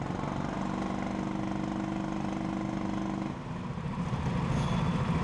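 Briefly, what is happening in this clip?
Several rental go-kart petrol engines idling together in the pit lane.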